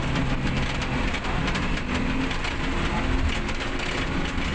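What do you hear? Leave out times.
Steady cabin noise of a van driving on a rain-soaked road: the engine running and tyres on wet tarmac, with a dense crackle of rain hitting the roof and windscreen.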